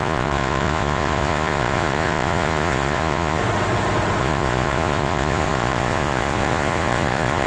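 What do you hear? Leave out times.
Fire trucks' diesel engines running steadily at the scene, a constant hum under a hiss.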